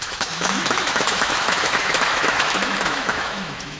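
Audience applause in a concert hall. It breaks out suddenly, holds, and dies away near the end.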